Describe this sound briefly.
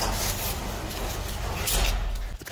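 Hand sanding with 400-grit sandpaper on a painted 5.0 engine badge plate, a steady scratchy rubbing that cuts back the paint on the raised lettering.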